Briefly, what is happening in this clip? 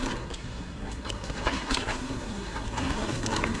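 Mountain bike riding over a dirt trail: knobby tyres rolling and crunching on the ground, with repeated knocks and rattles from the bike over bumps.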